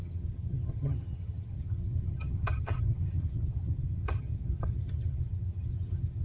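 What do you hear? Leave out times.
Irregular light clicks of a long Phillips screwdriver working loose the machine screws that hold the head on a Minn Kota Terrova trolling motor, over a steady low rumble.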